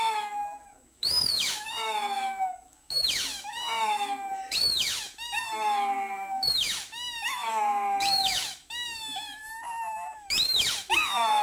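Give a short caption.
Pug howling and whining, a string of high-pitched cries that each fall in pitch.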